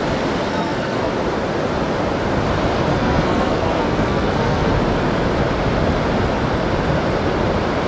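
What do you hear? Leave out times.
Heavy ocean surf breaking: a steady, even wash of noise with no single crash standing out.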